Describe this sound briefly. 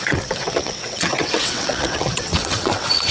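Choppy water slapping against a bass boat's hull, with sharp knocks on the deck throughout.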